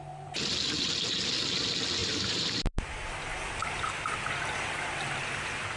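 Water pouring from a plastic pitcher into a glass cup. The pour starts suddenly about half a second in and cuts off abruptly just before the middle. A louder pour then resumes and slowly tapers off.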